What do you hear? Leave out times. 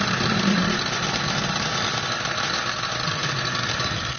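Pedestal bench grinder running, its stone wheel grinding a small steel part held by hand: a steady motor hum under a rasping hiss.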